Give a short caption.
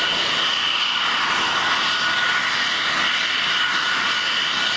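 English Electric Lightning F.6's twin Rolls-Royce Avon turbojets running steadily as the jet taxis, a loud continuous jet noise with a high, steady turbine whine.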